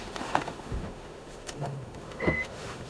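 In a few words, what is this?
car door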